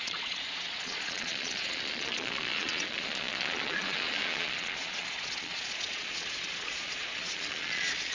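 Heavy rain falling steadily, a continuous hiss with many small drop ticks on nearby surfaces.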